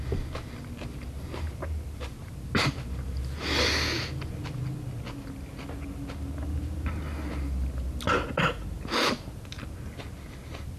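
A man hiccuping and gasping from the heat of hot chilli: one sharp hiccup about three seconds in, a long breath blown out just after, then three more sharp hiccups close together near the end.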